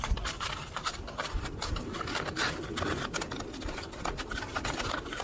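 Chemical-resistant wheel brush scrubbing the wet, foam-covered face of an alloy wheel: quiet, irregular scratchy strokes over a faint low rumble.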